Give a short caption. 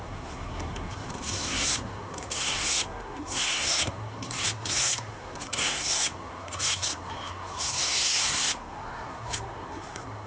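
A freshly sharpened knife slicing through a sheet of paper in about eight short strokes, a test of the edge's sharpness.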